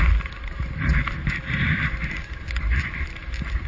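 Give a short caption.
Skis sliding over snow, with uneven rumbling wind noise on the action camera's microphone.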